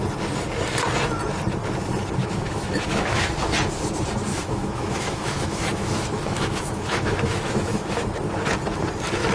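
Cloth rubbing and rustling over a metal tube as gun blue gel is wiped onto it, with scattered light taps and knocks from handling, the sharpest click about a second in.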